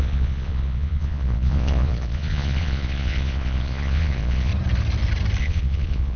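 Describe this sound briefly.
Side-by-side UTV engine running as it drives through snow.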